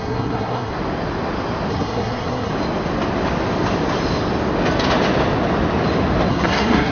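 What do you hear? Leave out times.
R46 subway train rolling along an elevated track into the station, its steel wheels clacking over rail joints with repeated knocks and squealing in short high-pitched spells. The rumble swells as the cars come close and stays loud as they pass alongside.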